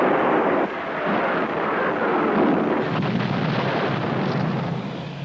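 Mi-24 gunship firing a salvo of unguided rockets, a loud rushing roar, followed by a long rumble of explosions.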